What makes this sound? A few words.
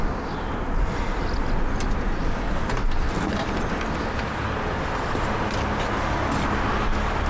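tractor engine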